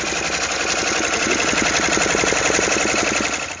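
Multi-needle embroidery machine stitching at a fast, steady rhythm of many stitches a second; it stops shortly before the end.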